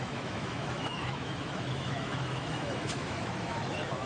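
Steady street noise: a low engine-like hum under the chatter of a crowd.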